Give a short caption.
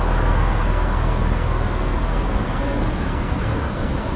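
City street traffic: cars passing with a steady tyre and engine rumble.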